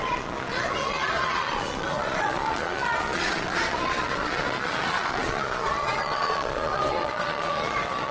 Kansas State Fairgrounds, E 20th Ave, Hutchinson, KS, USA - Northwest Corner, Poultry Building
An Old English Game fowl (black breasted) talks. Other poultry are heard in the background. Stereo mics (Audiotalaia-Primo ECM 172), recorded via Olympus LS-10.
9 September 2017